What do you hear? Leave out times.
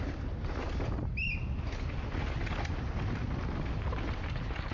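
Wind buffeting the microphone over the rumble and rattle of a Pivot Cycles downhill mountain bike at speed on rough dirt, with knocks from the tyres and suspension striking roots and rocks.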